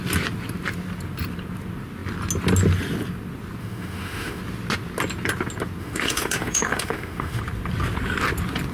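Scattered small clicks, clinks and rustles of things being handled, with a dull thump about two and a half seconds in. The clicks come thicker in the second half.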